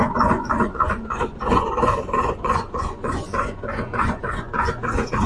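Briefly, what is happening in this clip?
Sonalika tractor's diesel engine running as the tractor pulls away, with a rapid, even beat.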